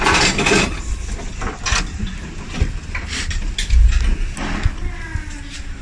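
Rustling and light clicks of hands handling the wiring and plastic parts inside an opened gas fan heater, loudest just after the start.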